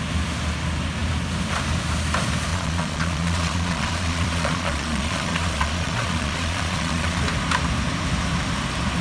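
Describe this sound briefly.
Yanmar HS2000 sugarcane harvester's diesel engine running steadily.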